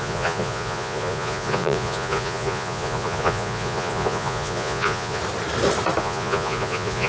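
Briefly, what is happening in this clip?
Scattered light clicks and taps of an electric chainsaw's plastic housing and its screws being handled and fitted together, over a steady low hiss.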